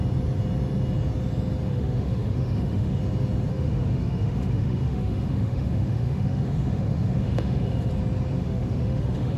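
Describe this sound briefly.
Cabin noise inside an Embraer E175 climbing after takeoff, from the wing-mounted GE CF34-8E turbofans at climb power. A steady low rumble runs throughout, with a couple of steady humming tones above it.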